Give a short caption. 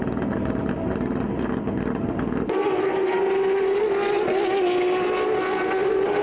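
Turismo Carretera race cars' engines at full throttle.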